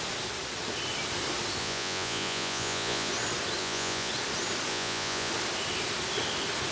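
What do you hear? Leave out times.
A waterfall rushing steadily as it falls into its plunge pool, with faint high chirps now and then.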